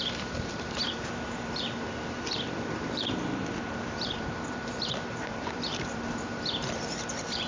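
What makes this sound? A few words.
bird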